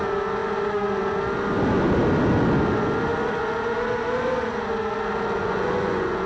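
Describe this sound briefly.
TBS Gemini FPV quadcopter's brushless motors and propellers whining, heard from the onboard camera.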